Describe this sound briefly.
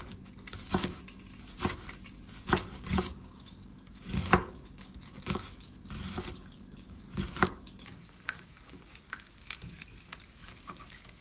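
Chef's knife chopping green onion on a plastic cutting board.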